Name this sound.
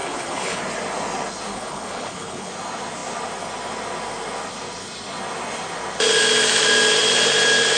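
hammer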